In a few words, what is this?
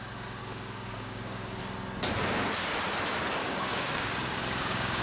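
generator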